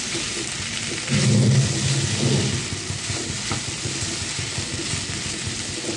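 Soya chunks and potato cubes sizzling in a non-stick kadai as a spatula stirs and scrapes them through the spice paste, briefly louder about one and a half seconds in. This is the masala being sautéed (kosha) before water goes in.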